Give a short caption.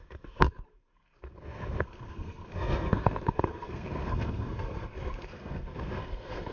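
Water splashing and sloshing at a small outrigger boat's side, with wind noise on the microphone.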